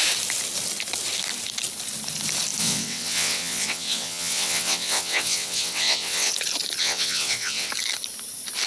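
Honey badger's claws digging and scratching in dry, crumbly soil and grass: a faint, irregular run of crunching scrapes and clicks.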